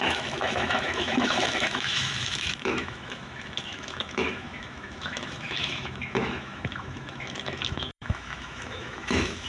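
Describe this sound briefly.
Soup stirred briskly in a pan.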